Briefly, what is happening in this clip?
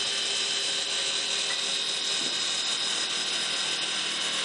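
Tianjiao CNC wood lathe turning a wooden sofa leg: a steady motor whine with several held tones under the continuous rasping of the cutter shaving the spinning wood.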